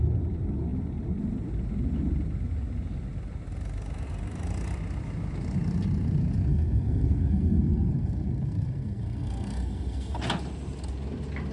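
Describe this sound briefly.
Diesel engines running: a Hyundai crawler excavator working soil.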